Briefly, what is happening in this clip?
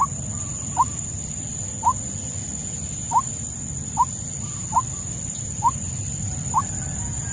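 White-breasted waterhen calling.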